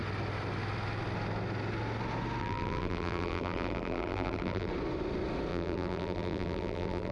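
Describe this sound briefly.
Yamaha Ténéré 700's parallel-twin engine running under way, its note holding steady and stepping up and down in pitch several times as the speed changes, over a constant rush of wind and road noise.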